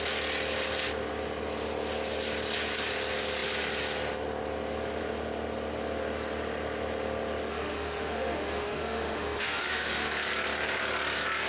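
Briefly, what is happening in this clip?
Rayco towable wood chipper running at a steady high speed, with the rough rasp of brush and branches being chipped coming and going in several spells.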